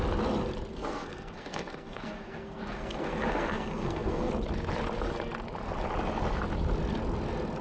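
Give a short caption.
Mountain bike being ridden over a dirt trail: a steady rushing noise of tyres and wind, with frequent short rattles and clicks from the bike over the rough ground.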